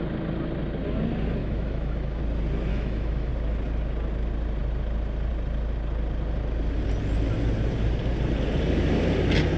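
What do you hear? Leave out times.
4x4's engine running under load while driving through soft sand dunes.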